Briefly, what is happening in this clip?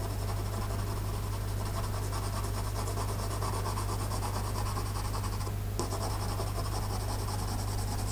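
Coloured pencil shading on Pastelmat card: quick back-and-forth scratching strokes.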